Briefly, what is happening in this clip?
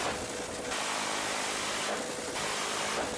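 Bell UH-1 Huey helicopter running in flight, a steady drone with a couple of held tones.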